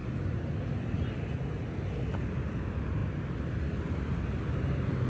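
Road traffic passing: cars and motorcycles driving by, a steady hum of engines and tyres that swells a little near the end.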